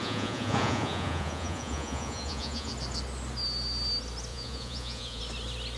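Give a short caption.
Outdoor ambience.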